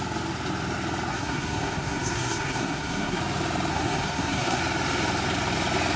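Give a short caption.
Engine of a self-propelled reaper machine running steadily, growing gradually louder.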